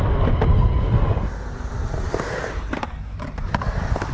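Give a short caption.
Skateboard wheels rolling on a concrete bowl, a steady low rumble, with several sharp clacks of the board and trucks striking the concrete.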